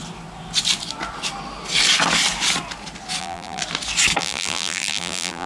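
A sheet of origami paper being folded and creased by hand: a series of short, crisp rustles and crackles, loudest about two seconds in and again about four seconds in.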